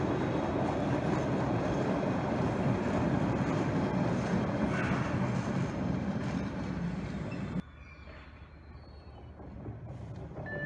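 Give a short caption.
MBTA Orange Line subway train running past on the rails, a loud, steady rush of wheel and track noise.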